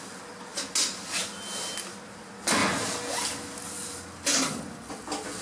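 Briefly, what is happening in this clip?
Lift machinery in the shaft, heard from on top of the car: a steady hum broken by three sharp clunks.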